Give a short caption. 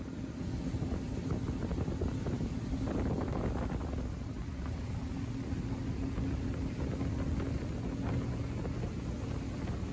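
Speedboat running at speed: a steady engine hum under the rush of its wake and wind buffeting the microphone.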